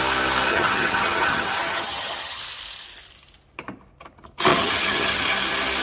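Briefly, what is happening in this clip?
Cordless power tool with a socket spinning off small nuts in two runs.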